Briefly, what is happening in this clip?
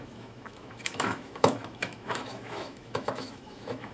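Irregular clicks and taps of a printed circuit board and a choke being handled, as the choke's leads are seated through the board and the board is turned over to its solder side.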